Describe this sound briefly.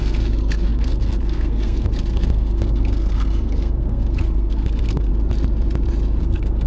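Steady low hum of an idling car, heard inside the cabin, with scattered small clicks and crackles over it.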